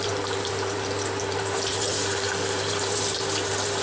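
Fish heads rubbed with turmeric and salt sizzling and spattering in hot mustard oil, a steady hiss with scattered crackles that grow denser about two seconds in. A steady hum runs underneath.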